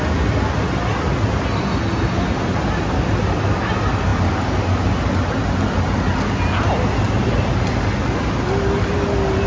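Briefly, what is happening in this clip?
Steady, even roar of background noise from a busy indoor space, with faint far-off voices in it.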